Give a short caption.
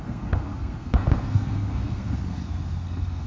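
Fireworks display: aerial shells bursting in a rapid, continuous barrage of bangs and crackles over a low rumble.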